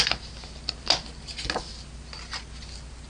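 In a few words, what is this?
ink pad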